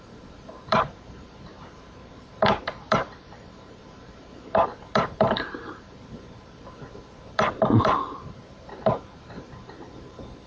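About a dozen sharp clicks and taps in irregular clusters, the sound of computer use at a desk, heard in a small room.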